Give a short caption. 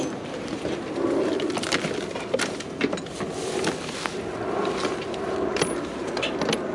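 Background bustle of a crowded outdoor market: a steady murmur with scattered sharp clicks and knocks.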